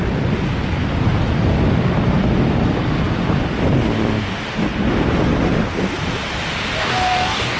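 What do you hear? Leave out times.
Wind rushing over the jumper's head-mounted camera microphone during a parachute descent.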